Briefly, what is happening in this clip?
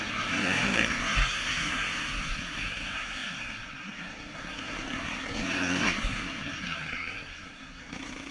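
Motocross dirt bike engine heard from the rider's helmet camera, revving up and dropping back again and again as the bike accelerates and slows around the track. Two sharp knocks stand out along the way.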